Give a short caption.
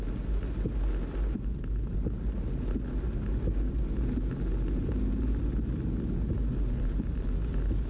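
Cabin noise of a car driving through heavy rain on flooded streets: a steady low rumble with the hiss of rain and wet tyres on standing water.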